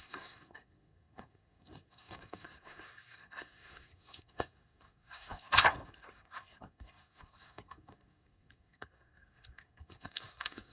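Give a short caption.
Stickers being peeled off a sticker sheet and paper planner pages being handled and turned: on-and-off peeling, rustling and light taps.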